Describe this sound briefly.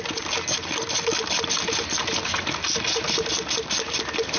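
Lamb sucking milk from a feeding bottle, in quick rhythmic pulls and sucks.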